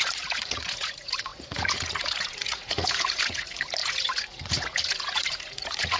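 Peeled green mangoes being rubbed and washed by hand in a stainless steel bowl of water: irregular splashing, with water dripping and trickling off the fruit.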